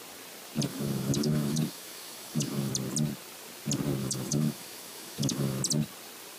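Hummingbird wings humming in four short bursts of about a second each as it hovers at a feeder. Each burst carries a few sharp, high ticks.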